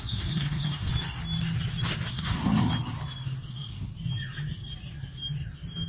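A cow gives one short, low moo about two and a half seconds in, faint.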